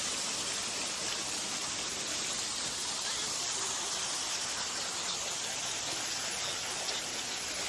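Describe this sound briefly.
Steady rush of running water in a narrow stone channel.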